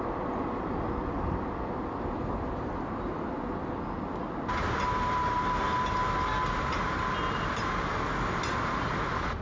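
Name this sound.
jet engine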